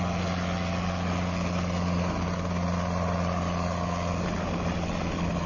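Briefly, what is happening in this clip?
Robinson R22 piston-engined helicopter with a two-bladed main rotor departing after take-off.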